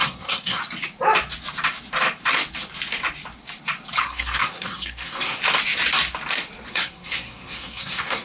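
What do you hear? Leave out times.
Nitrile-gloved hands rubbing and pressing a wet, setting fiberglass-type cast sock against the leg to mold it.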